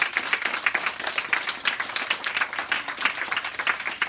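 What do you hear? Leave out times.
Audience clapping.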